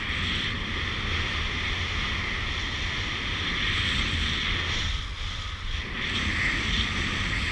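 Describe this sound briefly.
Wind rushing over an action camera's microphone in paraglider flight: a steady low rumble with a higher hiss, easing briefly a couple of times.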